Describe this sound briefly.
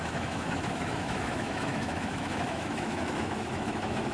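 Maxxi Bimo Xtreme crawler combine harvester running steadily as it cuts and threshes ripe rice: a constant engine-and-machinery drone.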